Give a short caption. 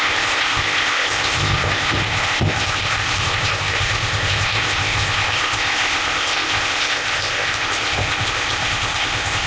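Sliced mushrooms, potatoes and onions frying in oil in a stainless steel pot: a steady sizzle with faint crackles.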